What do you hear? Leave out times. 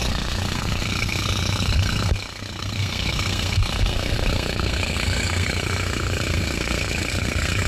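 Wind buffeting the microphone of a camera on an inflatable banana boat towed at speed over choppy sea, with water spray hissing and a low rumble. A few thumps come as the boat bounces on the waves.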